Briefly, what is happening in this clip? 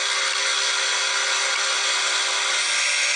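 Bandsaw cutting through a block of pink ivory wood.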